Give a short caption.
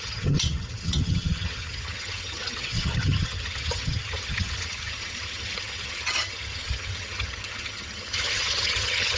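Goat meat pieces sizzling in a pot over a wood fire, with a metal utensil clicking and scraping against the pot as the pieces are turned, and a few dull low thumps.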